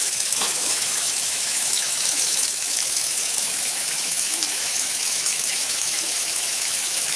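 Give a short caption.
Heavy rain falling steadily on a wet concrete yard, with a stream of water gushing down from a roof spout and splashing onto the ground.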